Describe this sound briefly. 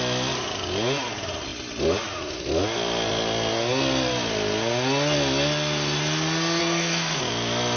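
STIHL chainsaw running and cutting into a large pine log. Its engine revs up and down repeatedly.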